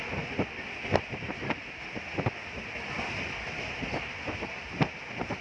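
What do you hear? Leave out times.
Running noise of a moving passenger train heard from inside a coach by the window: a steady rush of wind and rumble with scattered sharp clicks and knocks.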